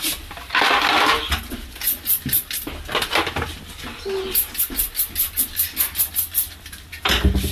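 Clatter and knocks of a plastic toilet seat and lid being handled. In the middle comes a quick run of short hissing squirts from a trigger spray bottle of toilet cleaner.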